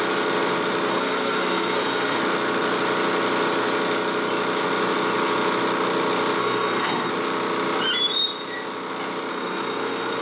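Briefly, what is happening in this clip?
Spray rig's engine-driven pump running steadily while its spray gun jets water into a plastic bucket, the output being caught and timed to calibrate the sprayer.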